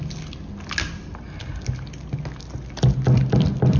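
Clear slime being kneaded and pressed by hand in a glass baking dish: wet squelching, with one sharp squelch about a second in and a quick run of about six loud squelches near the end.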